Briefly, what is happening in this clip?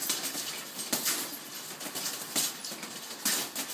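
Gloved punches landing on hanging heavy bags: many quick, irregular thuds over a noisy room.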